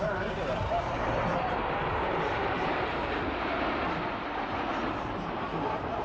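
Jet engine noise from a formation of Alpha Jet trainers flying past: a steady, dense rushing sound that fills in about one and a half seconds in and holds.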